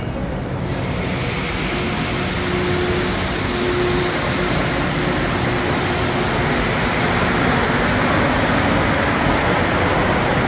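Rubber-tyred MR-73 metro train pulling out of the station and running away down the tunnel, a steady rumble with a faint steady tone in the first half.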